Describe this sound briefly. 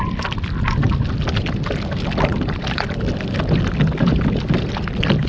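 Water splashing and churning around a pedal-driven waterbike as it moves through the water.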